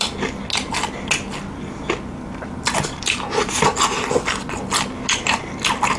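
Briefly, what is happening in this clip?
Crunching and chewing of extra-crispy fried chicken: many quick, sharp crackling bites.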